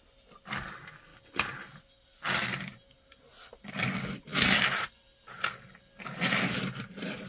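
Hot Wheels diecast off-road car rolled back and forth on a hard surface, its wheels rumbling in about six short passes, showing that it rolls freely.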